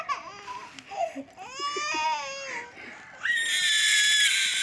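Small children's high-pitched voices: a few short cries, a wavering call that rises and falls about two seconds in, then a long, steady squeal from about three and a half seconds on.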